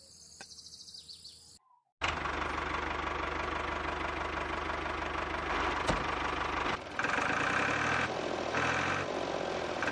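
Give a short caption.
A rooster crowing.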